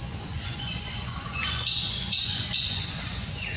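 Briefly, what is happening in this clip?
Forest ambience: a steady, high-pitched insect drone.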